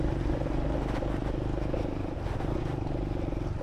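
Aveta RangerMax Explorer 130 moped's engine running at a steady pace on a rutted dirt and gravel track, heard from the rider's chest-mounted camera. A few brief knocks and rattles come from the bike jolting over the bumps.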